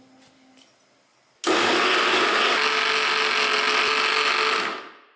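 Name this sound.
mixer grinder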